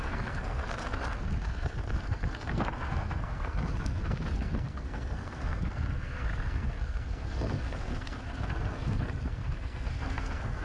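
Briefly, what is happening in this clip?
Wind buffeting the microphone of a camera on a mountain bike descending a dirt trail, a steady low rumble, with the tyres rolling over dirt and gravel and scattered short clicks and rattles from the bike over bumps.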